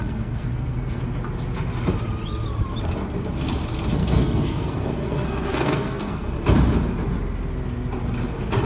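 Side-loading garbage truck's diesel engine running steadily, with several sharp knocks and bangs as its automated arm grabs a wheeled cart and dumps it into the body.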